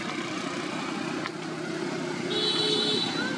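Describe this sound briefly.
Steady road traffic noise from passing vehicles.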